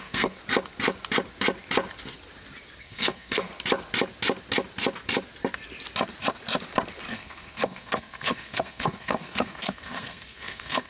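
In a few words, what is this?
knife chopping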